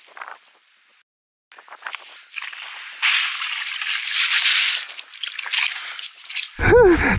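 Water fizzing and sloshing in an ice-fishing hole, stirred up by a strong current running under the ice. It builds in about one and a half seconds in, is strongest in the middle, and fades out before the end.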